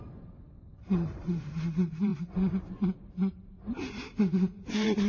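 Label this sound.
laughter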